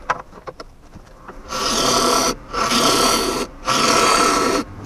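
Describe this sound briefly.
Turning gouge cutting green Japanese ornamental cherry end grain on a wood lathe, sped up sixfold.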